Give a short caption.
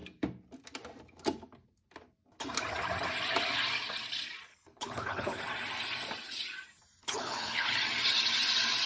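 SodaStream Terra carbonating a bottle of water.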